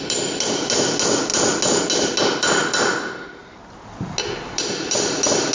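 A 12 mm socket being tapped down over a valve stem, seating a new valve stem seal on the guide of an LS1 aluminium cylinder head. The taps are light, sharp and metallic, about three a second, each ringing briefly. They stop for about a second past halfway, then start again on the next seal.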